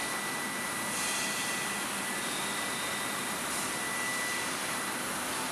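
Steady din of a factory floor of ST-200 C-frame sheet-metal stamping presses running, with a thin steady high whine through the noise.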